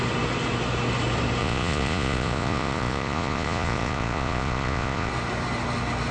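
Accuturn 8922 brake lathe running, spinning a brake rotor on its arbor with a steady, even motor hum.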